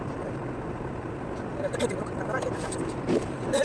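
Steady road and tyre noise inside a car's cabin at expressway speed of about 88 km/h, with short bursts of voices, loudest near the end.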